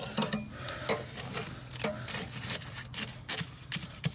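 Quick, irregular clicks and light clatter of objects being handled, several a second, over a faint steady low hum.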